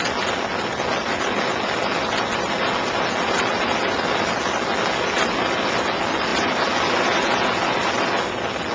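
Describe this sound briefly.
Piper Super Cub floatplane's piston engine and propeller running steadily in cruise flight, a constant loud drone with no rise or fall, as heard from on board.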